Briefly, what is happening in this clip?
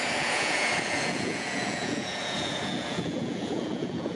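Dash 8-300's Pratt & Whitney Canada PW123 turboprops running steadily at ground idle with a high whine.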